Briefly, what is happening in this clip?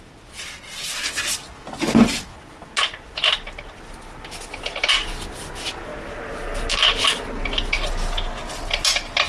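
Handling sounds from a Metabo angle grinder that is not running.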